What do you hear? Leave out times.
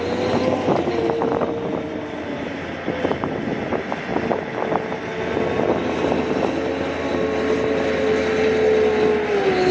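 An M270 MLRS tracked launcher running, with a whine that wavers up and down in pitch over the steady engine sound.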